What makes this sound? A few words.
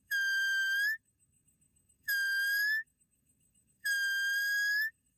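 deer call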